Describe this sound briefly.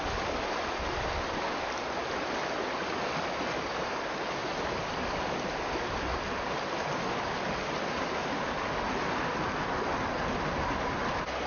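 Fast, shallow mountain river rushing steadily over its stony bed.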